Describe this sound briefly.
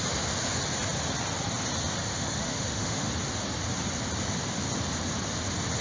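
Steady, unbroken rushing of a river in heavy flood, fast brown water churning over its whole width.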